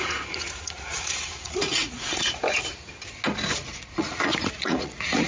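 A hand turning and working loose the rusty wing nut on the air-cleaner cover of a Caterpillar 983B track loader: scattered small metal clicks and scrapes that come thicker toward the end.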